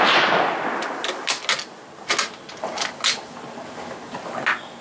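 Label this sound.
rifle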